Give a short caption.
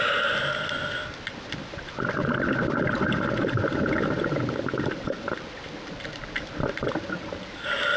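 Scuba diver breathing through a regulator, recorded underwater. Each breath is a short hissing inhale with a whistly tone.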